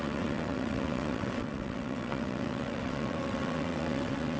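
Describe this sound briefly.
Cummins L10 diesel engine of a 1990 Champion 740A motor grader running steadily while the hydraulics move the blade.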